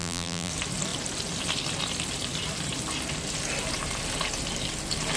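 Butter sizzling in a frying pan over medium heat, a steady hiss with scattered small pops, as it melts and browns.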